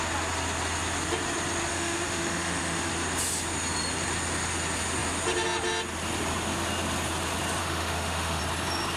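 FAW flatbed truck's heavy diesel engine running steadily as the truck struggles to make the steep hairpin climb. A vehicle horn gives one short toot about five and a half seconds in.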